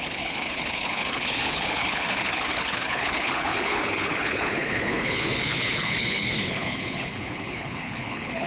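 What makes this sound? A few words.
truck engine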